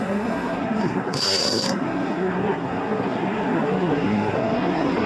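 A cast with a spinning rod: a brief high whir about a second in as line pays out off the reel. Under it runs a steady background rumble.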